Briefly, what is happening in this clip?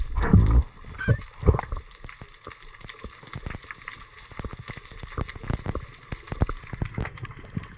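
Underwater sound through an action camera's waterproof housing: low rushes of water moving against the housing.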